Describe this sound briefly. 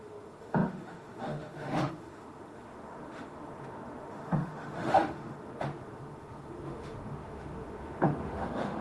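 Hand tool scraping and shaving a small piece of wood in irregular strokes, a low rasping hiss with a few sharper strokes.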